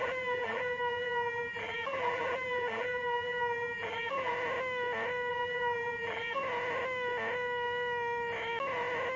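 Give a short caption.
A man's voice holding a high-pitched, nasal 'eeeeeh' whine at one steady pitch.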